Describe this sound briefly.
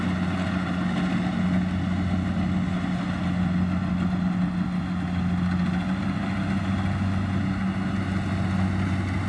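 Kubota combine harvester's diesel engine running at a steady hum.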